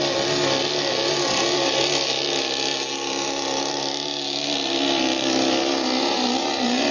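Diesel pickup truck engine running hard under full load while pulling a weight-transfer sled, its pitch wavering up and down the whole time.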